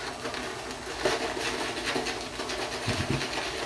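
Silvertip badger shaving brush swirling lather on a stubbled face and neck: a faint, soft scratching with a few slightly louder strokes.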